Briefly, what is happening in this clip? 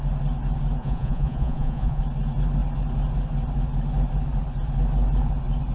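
Mopar 440 big-block V8 engine idling steadily, a low even beat starting just after the sign-off.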